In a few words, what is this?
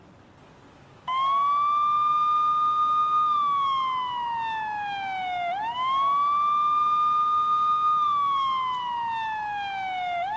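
siren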